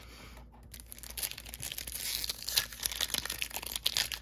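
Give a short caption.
Foil wrapper of a Pokémon card mini pack crinkling and tearing as it is opened by hand.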